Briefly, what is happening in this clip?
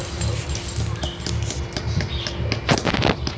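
Kitchen containers being handled on a concrete floor: clinks and knocks of steel bowls and a plastic jar.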